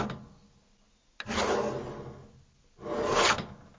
Sound effects > Objects / House appliances
Plastic sliding/scraping along a metal shelf, the hollow metal creates reverb